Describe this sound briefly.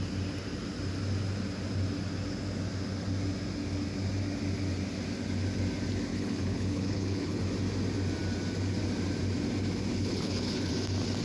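Electric blower fans of inflatable lawn decorations humming steadily, a low motor drone with a steady hiss of rain over it.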